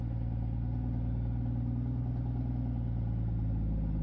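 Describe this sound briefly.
Straight-piped Cummins ISX diesel of a Kenworth C500 truck running under way, its deep exhaust note stepping up and down in pitch several times as the truck drives.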